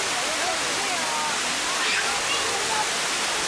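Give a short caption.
Steady rush of a waterfall pouring onto rocks into a shallow stream, with faint voices of people talking in the background.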